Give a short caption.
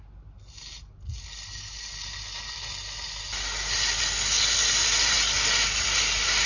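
Minced turkey and grated vegetable patties frying in oil in a ceramic-coated frying pan, a steady sizzle.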